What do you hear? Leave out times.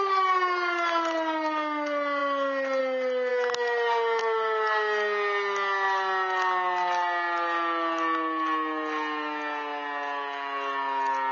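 Motor-driven fire siren sounding the alarm that calls out the volunteer fire brigade.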